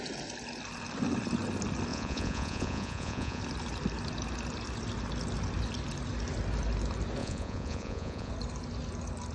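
Gasoline pouring steadily from a plastic gas can's spout into a vehicle's fuel filler neck.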